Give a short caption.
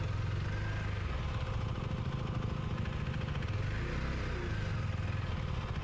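Husqvarna Svartpilen 401's single-cylinder engine running, loud and steady.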